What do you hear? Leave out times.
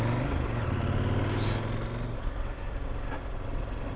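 KTM 790 Adventure R's parallel-twin engine running under way on a slippery dirt road.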